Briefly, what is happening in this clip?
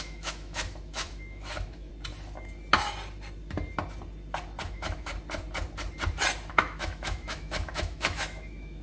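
Chef's knife slicing carrot into rounds on a bamboo cutting board.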